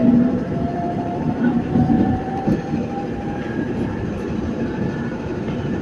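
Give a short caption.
Former JR 205 series electric commuter train accelerating away from a station, heard from inside the car.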